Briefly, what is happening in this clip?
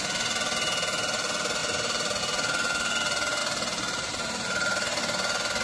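Surfacing machine running as it resurfaces the deck of a Mitsubishi 4G93 aluminium cylinder head, a steady mechanical whine and hum.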